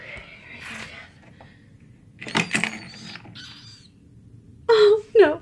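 A woman's distressed voice: soft, shaky breathing at first, then near the end a wavering, whimpering cry. A few sharp clicks sound about two and a half seconds in.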